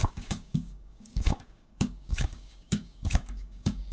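A deck of Lenormand cards being shuffled by hand and cards laid down on a wooden table: a string of short, irregular card snaps and taps, about two a second.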